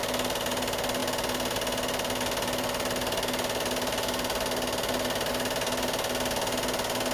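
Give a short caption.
Steady whirring hum with a constant pitch over a hiss.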